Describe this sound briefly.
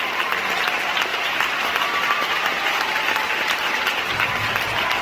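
Concert audience applauding steadily, many hands clapping densely.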